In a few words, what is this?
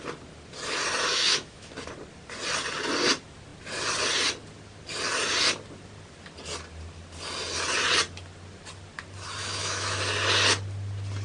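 knife cutting paper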